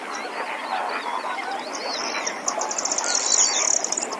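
A flock of waterbirds calling together, many short chirps, whistles and honks overlapping. About two seconds in, a high, rapid trill joins the chorus.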